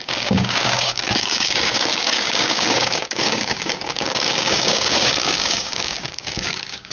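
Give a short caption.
Thin clear plastic packaging bag crinkling and rustling as it is handled and pulled off a wireless router.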